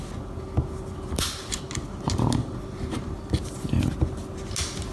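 Spring-loaded quick-release hex chuck of a Ryobi P237 quarter-inch driver clicking as a bit is worked into it. There are two sharp clicks, the louder about one and a half seconds in and another near the end, with light handling rustle between.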